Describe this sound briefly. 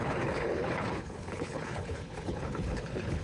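Liebherr wheel loader's diesel engine working as its bucket shoves and tips a wrecked caravan across gravel, the caravan's body crunching and scraping.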